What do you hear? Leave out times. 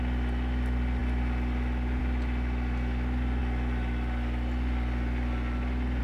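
Kubota compact tractor's diesel engine running at a steady speed as the tractor drives along, heard close up from the operator's seat.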